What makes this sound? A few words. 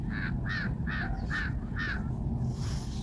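bird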